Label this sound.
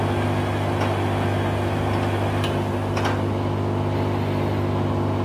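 washing machine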